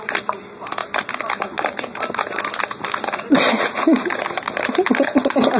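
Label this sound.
cat pawing cup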